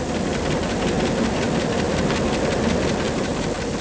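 Paper tape reader of an early valve computer running: rapid, steady clicking over a hiss.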